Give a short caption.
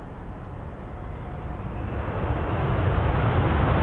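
Airbus A380's four jet engines and the spray off the wet runway as it lands and rolls out.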